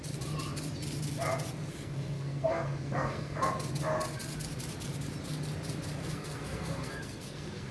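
An animal's short calls: one about one and a half seconds in, then four in quick succession, over a steady low hum.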